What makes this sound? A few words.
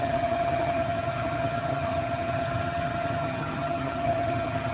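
machine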